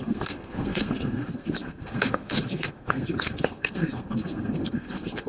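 Metal spoon clinking and scraping against a ceramic bowl while mixing sticky seasoned rice. The sharp clicks come irregularly, two or three a second.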